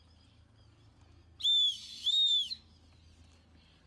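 Emergency safety whistle built into the sternum-strap buckle of an Osprey Talon 44 backpack, blown twice in two short, shrill blasts about half a second apart, each rising and then falling slightly in pitch: a distress or rescue signal.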